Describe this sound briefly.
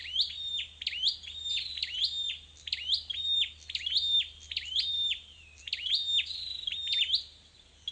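A flowerpecker calling continuously: short, high, sharp chip notes repeated in quick clusters. A low steady hum runs underneath.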